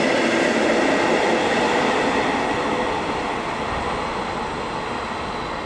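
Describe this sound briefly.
A locomotive-hauled passenger train running past close by.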